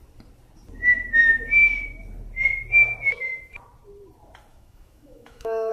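A person whistling a short phrase of several notes. Near the end a voice starts a held note.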